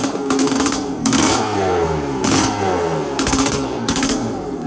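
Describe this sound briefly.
Yamaha Tri-Z 250 two-stroke single-cylinder engine running on choke just after being kick-started cold. It idles unevenly.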